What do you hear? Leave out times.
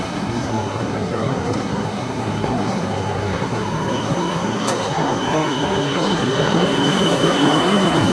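Electric city tram running along street rails and passing close by.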